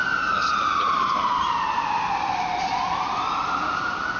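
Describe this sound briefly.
The engine of a Freightliner FL50 rescue/medical truck runs as it pulls away.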